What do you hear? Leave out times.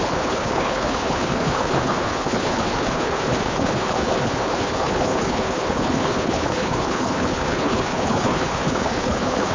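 Wind rushing over the microphone of a radio-controlled model plane in flight, with the steady hum of its motor and propeller underneath.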